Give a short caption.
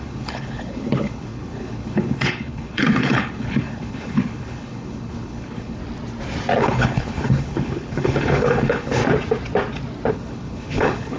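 Kitchen handling noises of a plastic food container and a cloth bag: scattered knocks, clicks and rustles.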